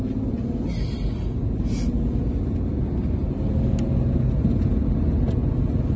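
Moving car heard from inside the cabin: a steady low rumble of engine and tyres on the road, growing slightly louder about three seconds in, with a brief hiss early on and two faint clicks later.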